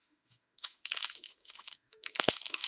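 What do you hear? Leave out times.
Foil wrapper of a 2015-16 Upper Deck Contours hockey card pack being torn open and crinkled by hand.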